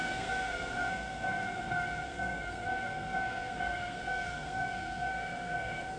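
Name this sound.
level crossing bell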